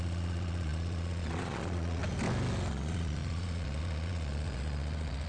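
Harley-Davidson touring motorcycle's V-twin engine running steadily at low revs through a slow-speed manoeuvre, with a brief rush of noise about one and a half seconds in.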